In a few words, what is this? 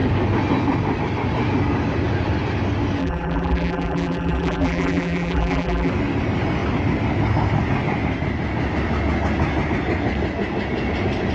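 freight train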